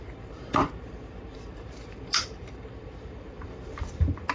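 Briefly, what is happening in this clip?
Plastic clicks and knocks from a DJI Osmo Mobile SE folding gimbal being handled.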